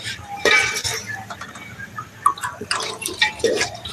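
A spoon stirring a thick, wet masala in a metal pot: irregular wet squelches and clicks of the spoon against the pot.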